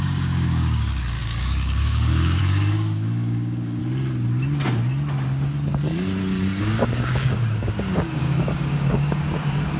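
Compact pickup truck's engine running under load, its pitch falling, then rising and dropping in steps as it is revved while driving across a field. Scattered clicks and rattles come in during the second half.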